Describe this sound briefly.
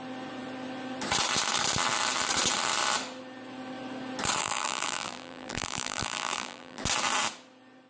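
Wire-feed welder running in bursts on thin sheet steel, joining the patch-panel pieces into one.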